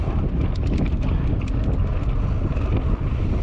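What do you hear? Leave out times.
Wind buffeting the microphone of a camera on a mountain bike ridden fast down a dirt trail, with steady tyre noise and frequent clattering and rattling of the bike over bumps.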